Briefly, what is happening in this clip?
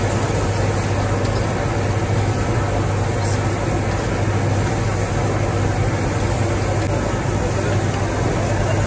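Steady roar with a low hum from a falafel kitchen's frying station, with hot oil sizzling in a deep wok as falafel fry.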